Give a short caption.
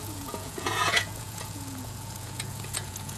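Whole bream and crucian carp sizzling on a heavy iron grill grate over charcoal embers, with a run of short clicks and scrapes from metal spatulas on the grate as the fish are turned and lifted.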